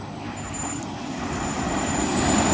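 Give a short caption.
Double-deck electric passenger train passing close by on the line.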